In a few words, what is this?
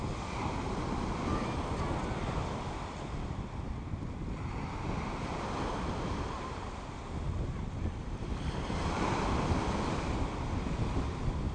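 ocean waves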